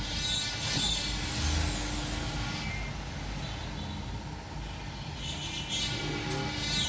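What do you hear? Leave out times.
Steady running noise of CNC workshop machinery, with a hum that comes and goes.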